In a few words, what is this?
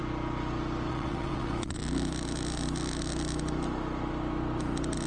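welding arc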